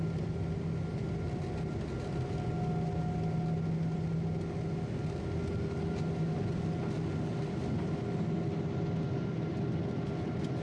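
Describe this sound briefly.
Jet airliner's underwing engines at takeoff power heard from inside the cabin during the takeoff run and climb-out. A loud, steady roar carries several even humming tones.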